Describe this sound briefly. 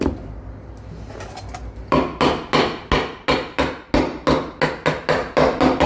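Ball-peen hammer tapping a flat lid down onto a mold of resin-soaked burlap, seating it for pressing into micarta: a couple of single knocks as the lid goes in.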